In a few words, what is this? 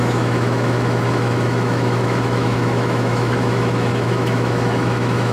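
electrical hum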